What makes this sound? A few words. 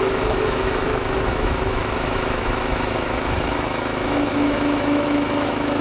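snowblower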